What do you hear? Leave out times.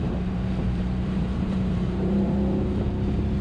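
Outboard motor pushing a small aluminium fishing boat along at a steady speed, with the rush of the wake and wind.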